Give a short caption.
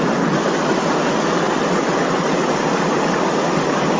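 Steady rushing outdoor background noise.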